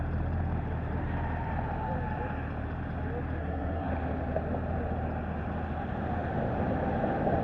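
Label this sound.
car engine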